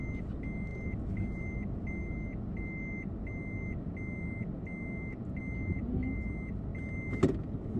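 A car's warning beeper sounding steadily inside the cabin, one even-pitched beep about every half second, over the low hum of the engine running. The beeping stops near the end, followed by a sharp click.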